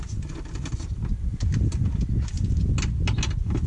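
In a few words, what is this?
socket wrench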